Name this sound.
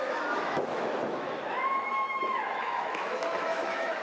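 wrestling impacts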